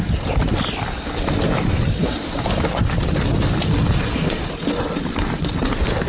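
Mountain bike riding down a dirt trail, heard from the rider's own bike or helmet: tyre noise and wind on the microphone, with scattered sharp knocks and rattles from the bike going over bumps.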